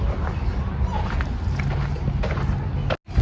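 Low rumble of handling and air noise on the microphone of a phone camera carried while walking, with a sudden drop-out about three seconds in.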